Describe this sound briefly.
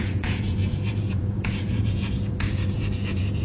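Chalk writing on a chalkboard.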